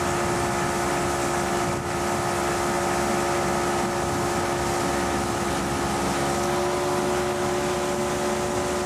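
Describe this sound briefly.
Outboard motor running steadily as the boat travels across choppy water, with wind noise on the microphone.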